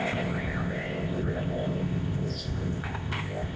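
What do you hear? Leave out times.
Indistinct voices of several people talking over a steady low rumble.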